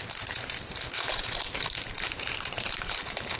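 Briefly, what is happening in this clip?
Foil wrapper of a 2002 Topps Total baseball card pack crinkling and tearing as it is ripped open by hand.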